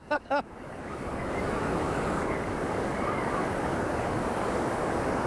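Ocean surf breaking and washing up the beach, a steady rush that swells over the first second or two and then holds loud.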